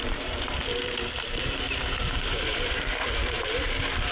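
Sliced onions sizzling and frying in hot oil in an aluminium kadhai, stirred with a wooden spatula, with a few sharp clicks along the way.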